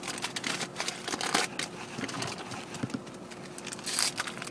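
Foil wrapper of a Topps Chrome football card pack being torn open and crinkled in the hands: a run of crackling rustles, louder about one and a half seconds in and again about four seconds in.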